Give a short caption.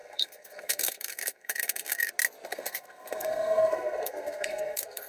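Plastic meal-prep containers being handled: repeated light clicks, knocks and rattles as their lids are pressed shut and the containers are moved about.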